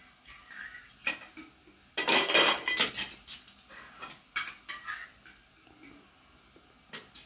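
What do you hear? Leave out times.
Metal spoon clinking and scraping against aluminium serving trays and plates as rice pilaf is dished out and eaten, in irregular clatters with several louder bursts.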